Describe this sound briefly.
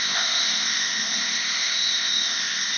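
Dremel rotary tool running at high speed with a small bit against a hollow hex socket, a steady high-pitched whine whose pitch wavers and dips now and then as the bit works the metal.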